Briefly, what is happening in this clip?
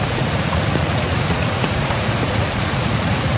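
Heavy rain falling steadily, with the odd sharper drop ticking close by.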